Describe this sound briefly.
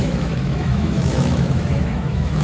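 Demolition derby cars' engines revving hard, pitch rising and falling as they accelerate in the arena, with a few loud bursts of noise from the cars crashing together.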